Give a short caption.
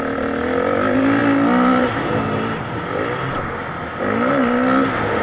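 Dirt bike engine heard from the bike itself, revving up and down as the rider accelerates and backs off the throttle.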